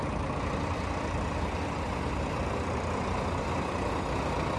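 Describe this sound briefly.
Engine idling with a steady, even drone.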